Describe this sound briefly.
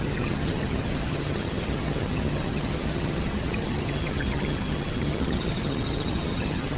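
Steady low noise of wind buffeting an action camera's microphone on a drifting kayak, with a few faint ticks.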